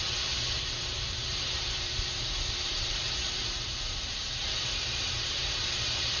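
Aerosol spray can hissing continuously without a break, a steady high hiss with a faint low rumble underneath.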